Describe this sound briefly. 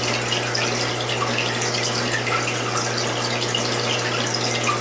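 Saltwater reef aquarium's water circulation: a steady trickle with fine drips, over a constant low hum.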